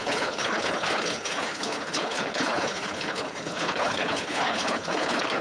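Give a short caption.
Excavator-mounted rotary drum cutter grinding into a rock face, its carbide picks chipping stone in a dense, rapid crackle over the hydraulic motor's hum.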